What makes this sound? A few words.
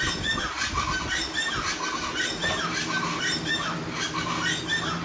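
bird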